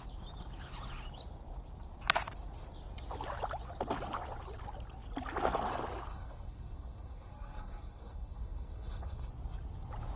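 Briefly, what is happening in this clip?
A hooked fish splashing and thrashing at the surface of shallow, weedy water in a series of sudden splashes.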